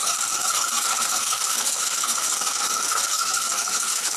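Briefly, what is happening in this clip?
Robert Fulton vertical toy steam engine running steadily under steam, a fast, even mechanical chuff-and-clatter with a constant hiss.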